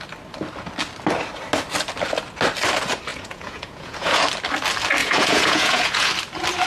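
A cardboard LEGO box being opened by hand: a few sharp clicks and taps as the flap is worked open, then, about three and a half seconds in, a longer spell of crinkling and rustling as the plastic parts bags and booklets slide out of the box.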